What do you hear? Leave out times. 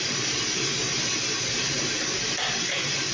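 Small drum coffee roaster running steadily mid-roast, with beans tumbling in the drum.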